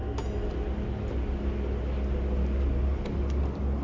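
A low, steady rumbling drone of dark film underscore, with a few faint held tones above it.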